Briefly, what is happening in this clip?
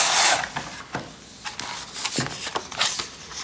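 Unpacking noise: a cardboard box and a polystyrene foam insert rubbing and scraping as a pocket calculator is lifted out.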